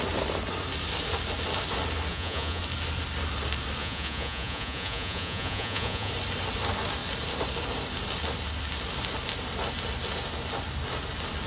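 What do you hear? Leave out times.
Homemade white flare of potassium nitrate, sulfur and flake aluminium burning with a steady hiss.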